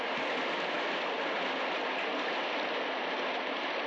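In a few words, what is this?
rain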